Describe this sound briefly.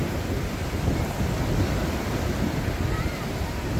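Ocean surf breaking and washing up the beach, with wind buffeting the microphone.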